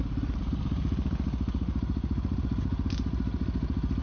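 Quad (ATV) engine running at a steady, low-to-moderate speed, its exhaust pulsing in an even rapid rhythm, loud enough that the owner calls it too noisy.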